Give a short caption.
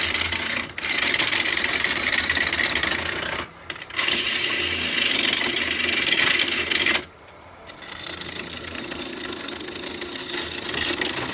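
Bowl gouge cutting a spinning locust blank on a wood lathe, roughing it out: a steady scraping hiss of the cut, broken by several short pauses.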